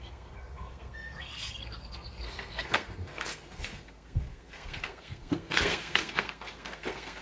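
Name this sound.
storage box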